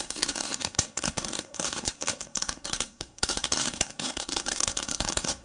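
Electric arc welder's arc crackling with rapid, irregular pops. It breaks off for a moment about three seconds in, then strikes again and cuts off abruptly near the end.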